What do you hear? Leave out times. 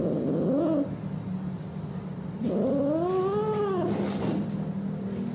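A sick, underweight kitten meowing repeatedly in protest while it is held and has its mouth wiped.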